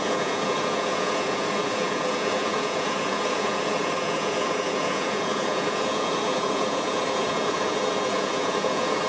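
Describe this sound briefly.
Handheld gas blowtorch burning with a loud steady hiss, heating a seized bolt to free it.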